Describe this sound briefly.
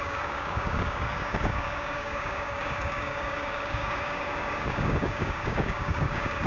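Electric scooter riding at speed: a steady motor whine over low road and wind rumble, with scattered knocks from bumps in the rough pavement.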